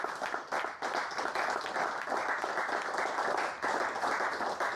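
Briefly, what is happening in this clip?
Applause: many people clapping together, a dense, continuous patter of claps.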